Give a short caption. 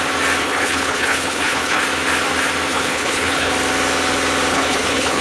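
Motor of a building-material lifting machine running steadily.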